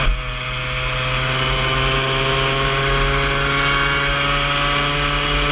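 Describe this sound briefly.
Go-kart engine heard from the driver's seat.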